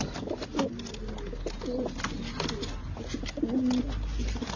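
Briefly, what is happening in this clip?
Several domestic fancy pigeons cooing throughout a loft, over frequent small clicks and scuffles of feet and wings.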